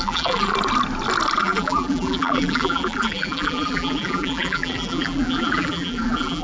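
Watermelon juice poured in a thin stream from a steel bowl into a tall glass, splashing and frothing as the glass fills.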